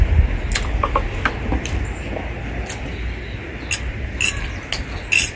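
Close-up eating sounds of crispy homemade fried chicken: scattered crisp crunches and small clicks at an uneven pace, with light clinks of tableware.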